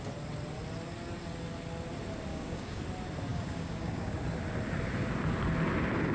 Traffic Sound, Next to the road, Farm equipment sound
Zoom H2n MS +XY